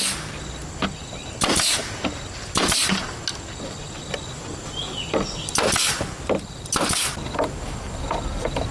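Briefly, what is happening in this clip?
Pneumatic brad nailer firing nails into bamboo laths.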